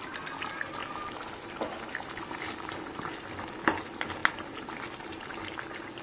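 Chicken pieces in a green marinade frying in hot oil in a nonstick kadai: a steady sizzle and bubbling with a fine crackle of small pops, and a few sharper clicks about four seconds in.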